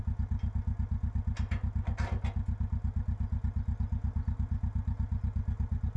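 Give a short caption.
Engine of a John Deere Gator utility vehicle running steadily with an even low throb, while it pulls the sawmill trailer.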